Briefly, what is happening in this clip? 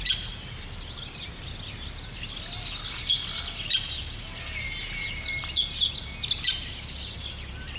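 Several wild birds singing at once, faint: a mix of chirps and trills.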